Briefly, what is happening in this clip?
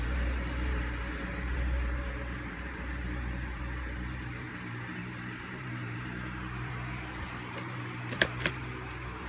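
Steady electrical hum from the magnetic ballast of a small fluorescent tube fixture.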